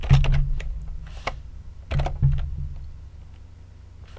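Typing on a computer keyboard: irregular keystroke clicks in a few short clusters, thinning out to a lull in the last couple of seconds.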